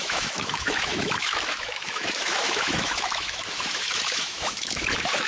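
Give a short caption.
Water splashing and sloshing as a mesh scoop net on a long pole is churned and dragged through a shallow concrete irrigation ditch, raking out fallen leaves and mud.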